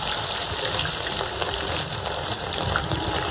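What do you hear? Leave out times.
Rui (rohu) fish pieces sizzling steadily as they shallow-fry in hot mustard oil in a kadai, browning on both sides.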